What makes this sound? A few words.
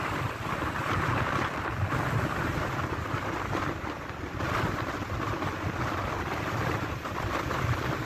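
wind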